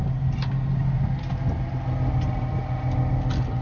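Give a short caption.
Fishing boat's engine running with a steady low drone, with a few sharp clicks and knocks from work on deck.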